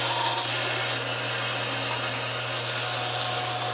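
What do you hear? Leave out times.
Band saw running with a steady motor hum, its blade cutting a small triangular piece.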